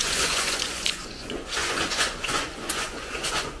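Paper burger wrapper crinkling in the hands while a burger is bitten into and chewed, with a string of soft, irregular crackles and rustles.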